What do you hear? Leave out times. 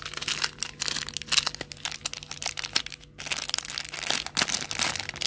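Clear plastic packaging bag of a miniature cup noodle keychain crinkling as it is handled: a quick run of crackles.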